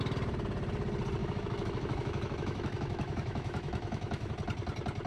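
Small fishing boat's engine running steadily with a fast, even chugging.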